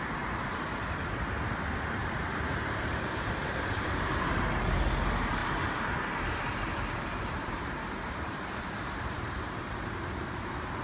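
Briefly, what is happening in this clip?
Steady road traffic noise of cars going by, with no distinct horn or engine note.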